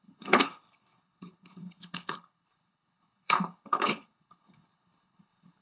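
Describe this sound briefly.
Handling noise from taking apart a Bosch GWS 7-125 angle grinder's switch and brush-holder wiring: scattered sharp clicks and knocks of small plastic and metal parts.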